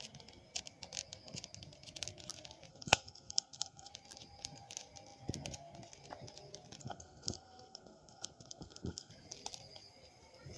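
Crackling and popping of an open fire of dry twigs and straw: irregular sharp cracks, the loudest about two and a half seconds in, over a faint steady high tone.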